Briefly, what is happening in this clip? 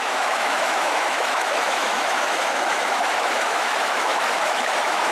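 Flowing river water.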